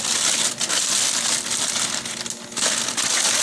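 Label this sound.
plastic packaging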